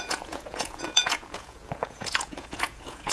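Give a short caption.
Close-miked eating.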